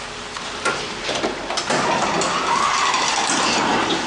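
Fujitec traction elevator's doors sliding, with two clicks about one and two seconds in followed by a steady mechanical running sound from the door operator.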